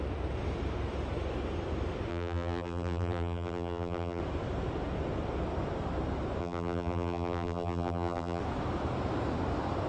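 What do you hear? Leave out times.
Jet airliners taxiing, in three edited segments.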